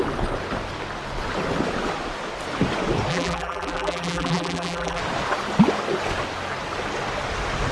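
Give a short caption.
Fast river water rushing and gurgling around a kayak as it is paddled through a riffle, with a few sharp splashes from the paddle blade. Wind buffets the microphone.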